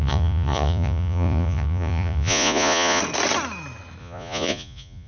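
Central Pneumatic 1/2-inch air impact wrench, on power setting four, hammering on a lawnmower blade bolt in a loud rapid-fire burst of about a second, then winding down with a falling pitch. A steady low hum runs beneath until the hammering starts.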